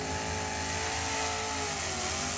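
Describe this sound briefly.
Lifted pickup truck's engine revving hard as the truck powers through a mud bog pit.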